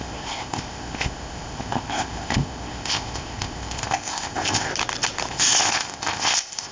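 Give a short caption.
Hockey trading cards being handled: cards flipped, slid against each other and squared into a stack, with light clicks and rustling.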